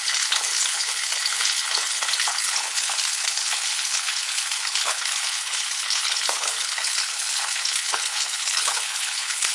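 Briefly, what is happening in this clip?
Hot oil sizzling steadily, with knife strokes chopping zucchini on a cutting board.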